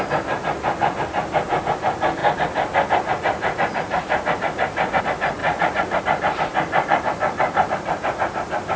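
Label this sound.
steam locomotive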